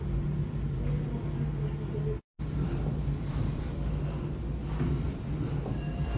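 A 120-year-old 650-horsepower paddlewheel steam engine running, heard as a steady low rumble with a steady low hum. The sound drops out for a fraction of a second about two seconds in.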